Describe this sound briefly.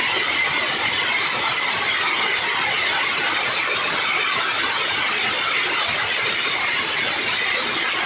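Water pouring down a sloped concrete dam spillway and crashing into the river below, a steady, even rush.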